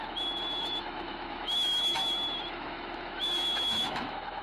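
Three shrill whistle blasts, each held at one steady high pitch for about half a second to a second, over the steady running of the crawler's diesel engine.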